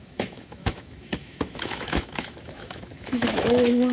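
A plastic VHS case being handled: a series of sharp clicks and taps with some crinkling. A voice starts about three seconds in.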